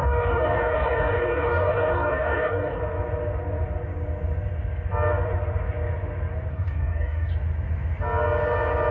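Diesel locomotive air horn blowing a long blast, a short one about four and a half seconds in, and another long blast starting near the end, over the steady low rumble of the train. The pattern fits the long-long-short-long signal for a grade crossing.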